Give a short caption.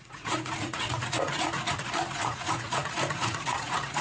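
Hand-baking sounds over a low steady hum: a few light clicks and soft stirring in a bowl.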